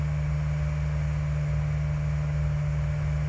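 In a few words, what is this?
crane engine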